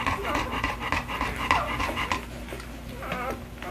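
A yellow Labrador retriever, mother of a three-day-old litter, panting softly and rhythmically, fading near the end.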